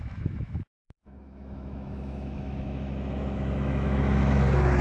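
A motor vehicle on the road approaching and passing close by. Its engine and tyre noise grow steadily louder to a peak about five seconds in, then fade.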